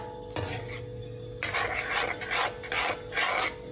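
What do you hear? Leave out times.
Metal spatula scraping and stirring thick masala paste in a steel kadai: a run of rasping strokes of metal dragged across the pan, with a couple of sharp clinks of spatula on pan.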